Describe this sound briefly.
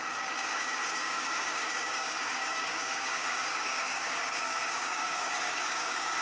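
Bachmann N-scale GP7 model locomotive running on its track, a steady small-motor hum and whine with wheel noise.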